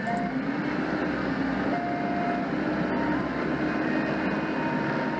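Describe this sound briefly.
Doosan 4.5-ton forklift engine heard from the driver's cab while it drives along.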